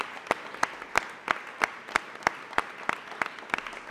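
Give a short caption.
Audience applause.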